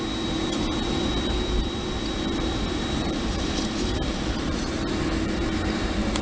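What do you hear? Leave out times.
Boeing 747-400 jet engines heard from inside the cabin: a steady whine and rumble while the aircraft taxis. After an abrupt cut, the engines spool up for takeoff with a rising whine and a growing low roar.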